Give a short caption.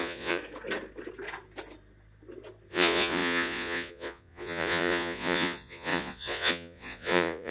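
Excavator demolishing a wood-frame house.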